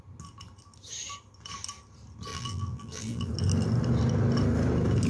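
Light clicks and taps of a small plastic toy doll against a glass bowl of water. Then, from about two and a half seconds in, a low rubbing rumble of hands and cloth that grows louder toward the end.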